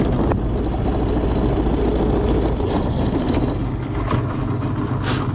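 Drill press running with a step drill bit cutting into the steel backing plate of a brake pad, enlarging its pin hole: a steady motor hum under a rough grinding of the cut.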